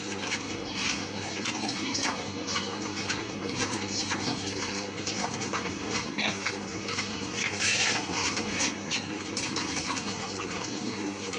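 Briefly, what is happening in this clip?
A sow and piglets chewing and rooting through leafy greens: irregular soft crunching, snuffling and leaf-rustling clicks, over a faint steady hum.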